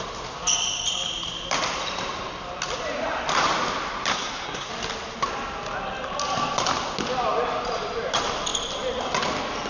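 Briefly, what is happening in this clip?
Badminton rally: racket strings striking a shuttlecock in sharp, irregular cracks, with footfalls on the court floor, over voices in a large hall.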